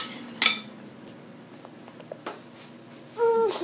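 A metal spoon clinks twice against the ceramic slow-cooker crock, sharp ringing strikes about half a second apart, followed by a few faint scrapes and ticks as stock is spooned onto the pork. A brief pitched tone sounds near the end.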